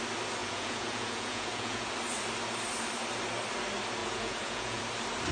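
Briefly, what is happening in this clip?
Darin pet-treat injection molding machine running, a steady machine hum with a few held tones over a noisy drone.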